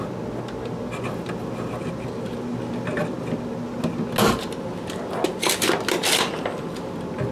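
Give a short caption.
Desoldering: a spring-loaded solder sucker snapping sharply as its plunger is released, mixed with smaller clicks and taps of tools on the radio panel.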